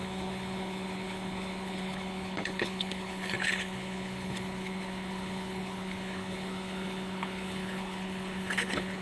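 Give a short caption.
A steady electrical hum, with a handful of brief clicks and taps scattered through it.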